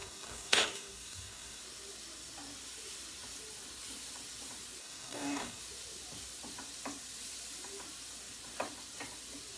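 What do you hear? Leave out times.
Food sizzling in frying pans as asparagus is stirred and pushed about with a wooden spatula: a steady sizzle with scattered clicks and scrapes of the spatula on the pan.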